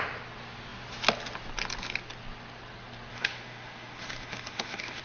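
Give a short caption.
Irregular clicks and clinks of small machined metal parts in plastic bags being handled and set down on a wooden table.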